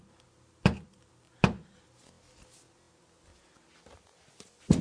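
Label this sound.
door knock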